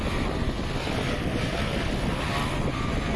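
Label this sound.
RC airplane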